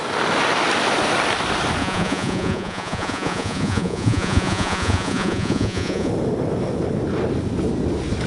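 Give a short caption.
Wind rushing over the microphone of a moving skier's camera, mixed with the hiss and scrape of skis sliding over snow.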